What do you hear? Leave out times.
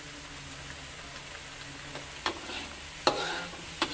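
Ground spice paste frying in oil in a wok, with a steady sizzle. A metal spatula stirs and scrapes against the wok.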